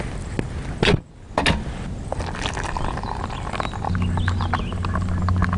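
A steel camp pot clinks a few times as it is lifted off the stove, then hot water is poured into a collapsible cup and stirred with a utensil, giving many small quick ticks. A low steady hum starts about halfway through.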